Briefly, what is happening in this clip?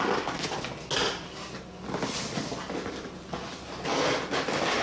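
A cardboard shipping box being opened by hand.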